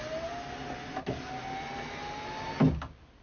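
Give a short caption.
Clicks and knocks of handling.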